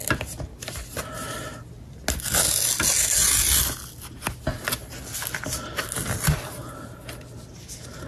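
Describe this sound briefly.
Topps Allen & Ginter rip card, a thick layered trading card, being torn open by hand to free the mini card sealed inside.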